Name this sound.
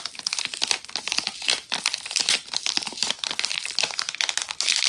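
plastic wrapper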